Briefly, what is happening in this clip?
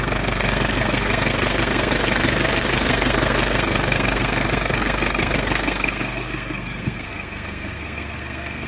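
Rover 200's 2.0-litre four-cylinder turbodiesel (20T2R) engine running steadily at idle, with a knocking diesel note.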